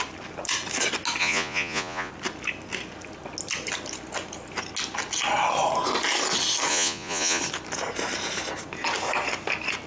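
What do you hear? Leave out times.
Close-up eating sounds: crunchy kimchi being chewed with many small wet clicks, broken by several longer slurps.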